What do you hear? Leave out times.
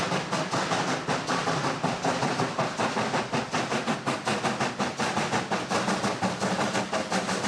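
Steam locomotive working hard while hauling a passenger train, its exhaust chuffing in a rapid, even beat.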